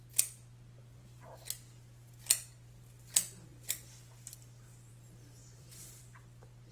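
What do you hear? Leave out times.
Small scissors snipping through a thick beard.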